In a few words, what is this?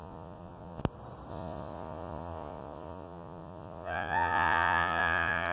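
rooster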